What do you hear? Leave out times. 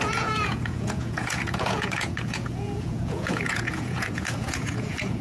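Irregular clicks and taps of fingers handling the phone close to its microphone, over a steady low hum.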